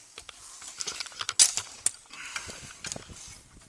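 Irregular metallic clicks and knocks as a steel tow bar with a trailer ball coupler is lifted and handled, the sharpest knock about one and a half seconds in.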